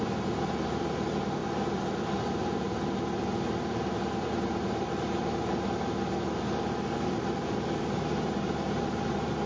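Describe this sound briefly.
Steady drone of an aircraft's engine heard from inside the cabin, several fixed tones over a constant rushing noise.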